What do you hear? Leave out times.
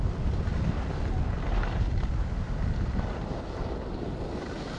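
Wind buffeting a helmet-mounted camera's microphone during a ski run, with the hiss of skis sliding on groomed snow.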